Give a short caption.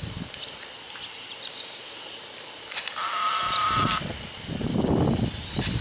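Insects buzzing in a steady, high-pitched continuous chorus.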